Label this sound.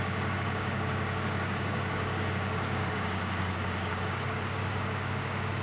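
fire truck engine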